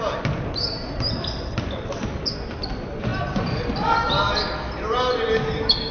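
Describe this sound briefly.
A basketball being dribbled on a hardwood gym floor, with players and coaches shouting across the hall.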